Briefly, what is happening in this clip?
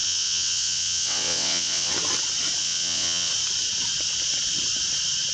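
Dense, steady insect chorus, high-pitched and continuous.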